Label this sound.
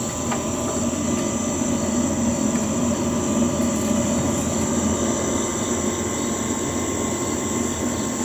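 insects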